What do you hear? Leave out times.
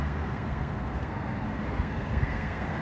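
Road traffic on a busy multi-lane street: a steady rumble of engines and tyres.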